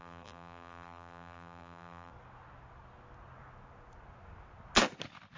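.54 caliber Lyman muzzleloading rifle firing one shot about five seconds in: a single sharp, loud bang, followed about half a second later by a weaker second bang that trails away.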